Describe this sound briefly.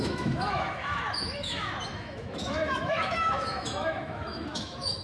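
Basketball dribbled on a hardwood gym floor during a game, amid indistinct shouting from players and spectators, echoing in a large gym.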